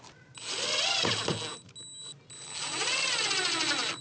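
Cordless drill running in two bursts, its motor whine rising and then falling in pitch each time, as it drives screws into a fish-finder housing.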